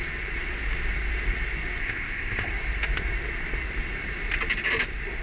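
Jeep driving slowly over a rough tunnel floor, its engine and drivetrain a steady low rumble, with a hand-held camera chattering against the front windshield in irregular clicks that bunch into a quick flurry about four and a half seconds in.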